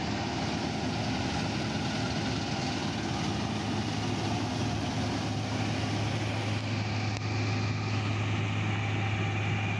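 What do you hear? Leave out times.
New Holland 8070 combine harvester running as it cuts standing wheat: a loud, steady drone of engine and threshing machinery.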